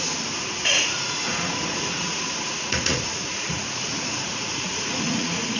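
Blended pomegranate juice draining through a metal mesh strainer: a steady hiss, with two brief knocks about a half and two and a half seconds in.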